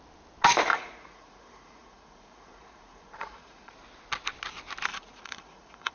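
A single rifle shot about half a second in, sharp with a short ringing tail. A few seconds later comes a run of light clicks, over a faint steady high-pitched whine.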